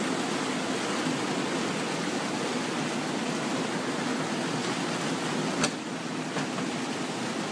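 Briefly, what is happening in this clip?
Pea-hulling machine running steadily while purple hull peas are fed through it: a constant hum under a dense rushing rattle.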